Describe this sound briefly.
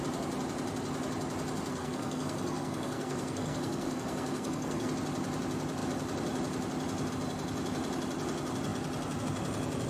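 Multi-head Barudan commercial embroidery machine running, its needles stitching together in a steady, rapid rattle.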